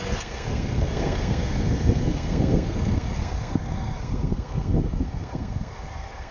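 MAN TGX 26.460's 12.4-litre straight-six diesel idling steadily, heard from in front of the truck, with wind buffeting the microphone in uneven gusts.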